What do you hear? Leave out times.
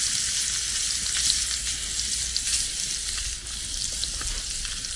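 Sausages sizzling as they fry in a small square pan over a campfire: a steady frying hiss with scattered small ticks and pops.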